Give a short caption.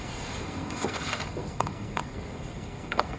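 Scattered light clicks and knocks of plastic intercom packaging being handled.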